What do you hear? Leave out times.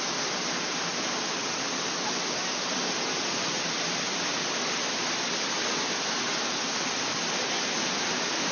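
Waterfall stream rushing over boulders: a steady, even rush of whitewater that does not change.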